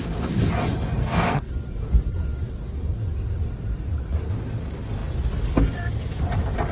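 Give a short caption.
A car being washed, heard muffled from inside the cabin: water spray and foam washing over the windshield and body.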